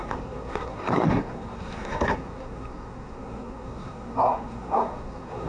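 Cardboard box flap being pulled and torn open, with a few light clicks and then a loud rip about half a second in and a smaller one a second later. A dog barks twice about halfway through, followed by a few softer barks.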